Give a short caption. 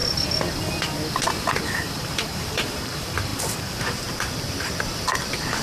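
Kitchen knife slicing okra on a bamboo cutting board: irregular sharp knocks of the blade on the board.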